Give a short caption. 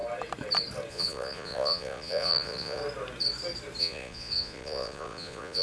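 Feeder crickets chirping: a high, rapid chirp repeated over and over without a break.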